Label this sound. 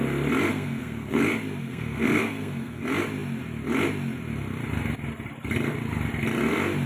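motorcycle engine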